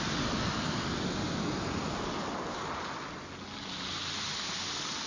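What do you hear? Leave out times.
Sea surf breaking and washing up a pebble beach. Two surges of rushing water.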